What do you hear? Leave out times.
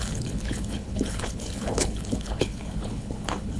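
Close-miked chewing and wet mouth sounds of a person eating rice and meat curry by hand, with frequent clicks and smacks, over a steady low hum.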